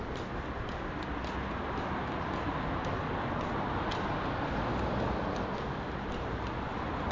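Steady road noise of a moving vehicle, growing a little louder, with a run of light ticks over it at a few per second.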